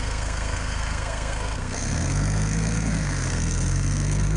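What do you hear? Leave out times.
Four-wheel-drive's engine idling.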